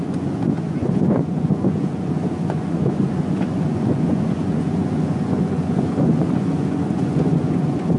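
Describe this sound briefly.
Passenger ferry's engines running steadily underway: a constant low drone with a faint steady whine, mixed with wind noise on the microphone.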